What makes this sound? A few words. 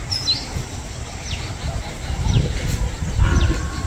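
bird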